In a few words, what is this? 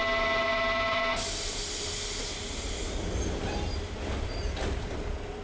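subway train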